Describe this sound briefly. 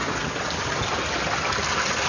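Steady rush of spring water pouring from a bamboo pipe and running over rocks.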